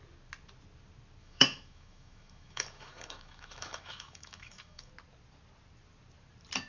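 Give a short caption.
Scattered clinks and clicks of a ceramic ladle and utensils against ceramic bowls as clam tofu stew is ladled out and served, with a few soft sloshes of broth.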